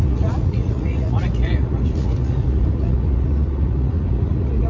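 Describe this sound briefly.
Steady low rumble of car road noise heard inside the cabin while driving at highway speed, with faint short snatches of voice over it.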